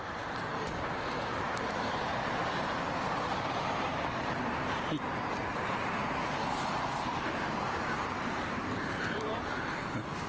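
Steady road traffic noise from cars passing on the street.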